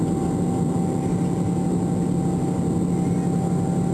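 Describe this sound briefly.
Boeing 777 twin turbofan engines heard from inside the cabin, spooling up for takeoff. A whine rises in pitch, holds.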